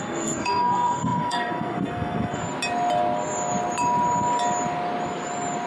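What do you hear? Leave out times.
Tubular wind chime with long metal tubes knocked by its disc striker in the breeze.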